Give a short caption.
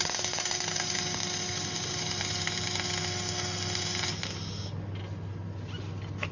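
Flux-cored arc welding.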